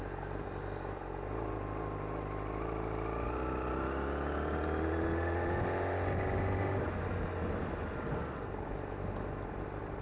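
Yamaha YZF-R6 600 cc inline-four engine pulling through town traffic, its pitch climbing steadily for about five seconds, then dropping away about six and a half seconds in as the throttle is closed, and running steadily after that.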